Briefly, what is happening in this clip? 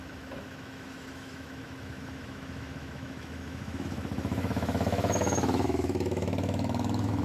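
A motor vehicle engine idling steadily.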